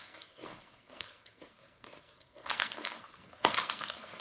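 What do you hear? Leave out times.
Doritos Roulette bag crinkling in irregular rustles as a hand rummages through it for chips.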